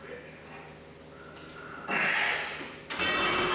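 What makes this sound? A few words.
breathing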